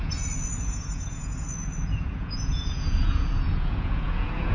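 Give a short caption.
Articulated city bus driving past.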